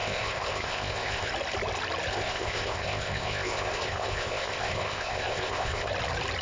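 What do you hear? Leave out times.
Steady sound of running water.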